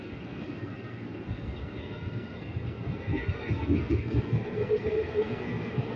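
Ex-JR 205 series electric commuter train moving slowly along the platform, a steady rumble of wheels on rail with some clacking. A faint tone joins it about four and a half seconds in, and the sound grows slightly louder toward the end.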